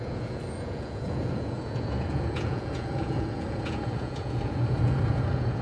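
Steady low engine and road rumble inside a moving tour bus, swelling slightly near the end, with a couple of light clicks or rattles midway.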